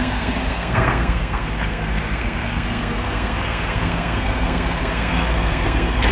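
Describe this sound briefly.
Diesel engine of a Sumitomo amphibious long-reach excavator running steadily while it dredges river mud, its drone shifting slightly in pitch with the work.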